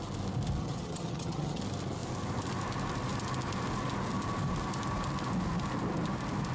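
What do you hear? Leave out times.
Heavy rain hitting a car's roof and windscreen over a steady hum of engine and tyres, heard from inside the moving car.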